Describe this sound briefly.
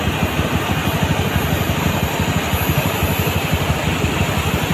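Shallow rocky mountain stream rushing steadily over boulders: an even hiss with an unsteady low rumble underneath.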